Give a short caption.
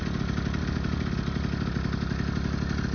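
Two-stroke bolt-on bicycle engine running steadily.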